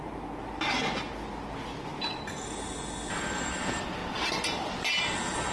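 Light clinks of porcelain cups on a stainless steel steamer tray, then the steamer's domed stainless lid lifted off with a louder metallic clank about four and a half seconds in, ringing briefly afterwards.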